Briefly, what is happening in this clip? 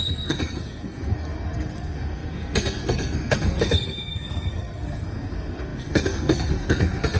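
Freight train of tank cars rolling past: a steady rumble of steel wheels on rail.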